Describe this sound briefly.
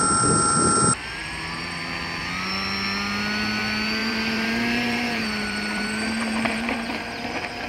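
Motor and propeller of an RC Tiger Moth model.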